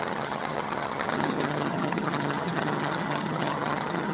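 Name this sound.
rain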